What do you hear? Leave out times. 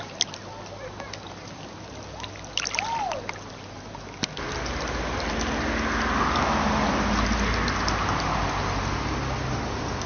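River water lapping and splashing at the bank in short, irregular bursts over a steady low hum.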